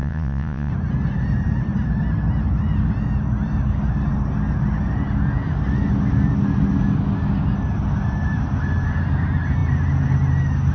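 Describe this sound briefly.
A flock of birds calling continuously.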